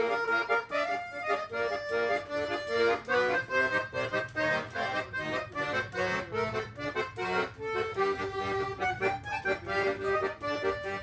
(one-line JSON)
{"title": "Moris, Saint-Gilles, Belgique - Accordionist in the tram 97", "date": "2022-03-26 16:30:00", "description": "Accordéoniste dans le tram 97.\nTech Note : Ambeo Smart Headset binaural → iPhone, listen with headphones.", "latitude": "50.82", "longitude": "4.35", "altitude": "79", "timezone": "Europe/Brussels"}